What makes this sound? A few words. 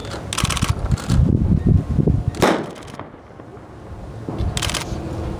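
starter pistol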